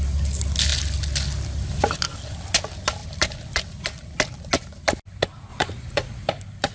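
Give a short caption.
Wooden pestle pounding red chilies in a wooden mortar.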